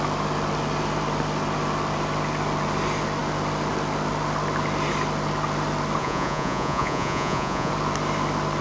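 Aquarium equipment running: a steady motor hum over a rushing hiss, unchanging throughout.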